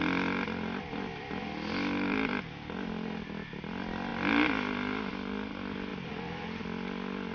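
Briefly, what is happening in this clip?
Off-road dirt bike engine heard from the rider's helmet, running under load and revving up and down with the throttle.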